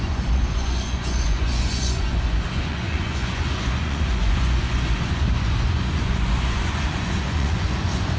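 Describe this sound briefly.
Freight train of oil tank cars rolling past: a steady rumble of steel wheels on rail.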